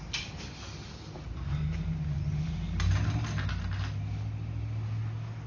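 A leather tool roll being unrolled and smoothed out on a glass counter: soft scuffs and rustling of the leather. A low steady hum comes in about one and a half seconds in and holds under it.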